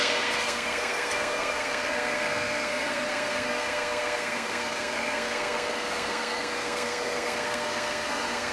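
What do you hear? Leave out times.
Precisionlap 48 lapping machine running: a steady mechanical hum with a held whining tone.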